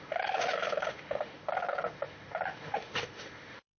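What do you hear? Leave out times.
Least weasel giving a run of rapid trilling calls in bursts.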